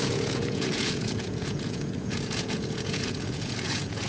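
Rustling and crinkling of fabric as a person shifts about inside a tent, in short irregular bursts.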